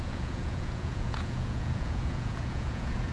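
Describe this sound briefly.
Steady low rumble of road traffic.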